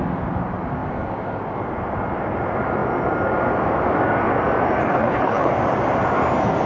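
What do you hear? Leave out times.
Jet airliner engines on landing approach.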